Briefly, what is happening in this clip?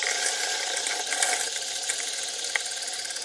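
Steady hiss of road and wind noise on a bike-mounted camera.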